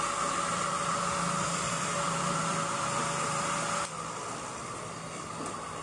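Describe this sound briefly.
Handheld electric hair dryer blowing steadily with a constant hum, drying a wet cat's fur.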